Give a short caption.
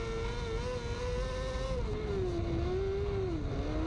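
Wingless 600 micro sprint car's 600cc motorcycle engine at racing speed, heard from the cockpit. Its note climbs along each straight and drops sharply into each corner.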